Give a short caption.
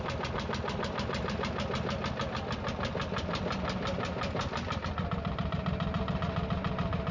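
Single-cylinder hot-bulb two-stroke tractor engine running with a rapid, even beat. It gets softer and louder a couple of times.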